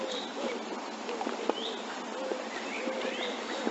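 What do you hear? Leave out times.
Small birds chirping and calling again and again over a steady outdoor hiss, with a few sharp clicks in the later part.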